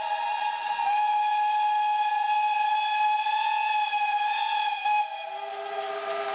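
Steam locomotive whistles blowing long and steady, several pitches sounding together. About four and a half seconds in one whistle cuts off and a lower-pitched whistle takes over.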